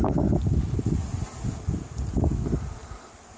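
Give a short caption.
Honeybees buzzing around the hive entrance and feeder.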